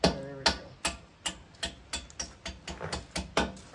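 Sharp metallic clicks and clinks, about three a second and a little irregular, a few of them ringing briefly, from a coilover shock and its mounting hardware being worked into place on a truck's axle mount.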